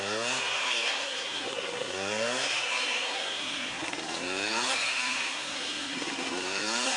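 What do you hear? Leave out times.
Tuned Piaggio Ciao 50 cc two-stroke moped engine on its first run, warming up through a Simonini expansion chamber exhaust, kept running on the throttle because it will not idle yet.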